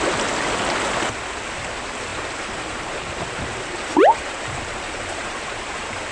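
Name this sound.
creek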